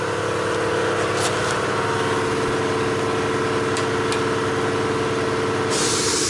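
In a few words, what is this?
motor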